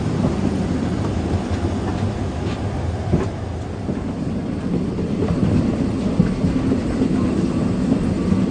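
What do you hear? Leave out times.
Narrow-gauge steam train running, heard from the open window of a carriage: a steady rumble and clatter of the wheels on the rails.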